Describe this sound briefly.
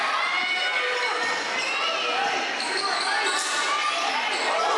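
Live basketball game sound in a gym: a basketball bouncing on the hardwood court, sneakers squeaking and players and spectators calling out.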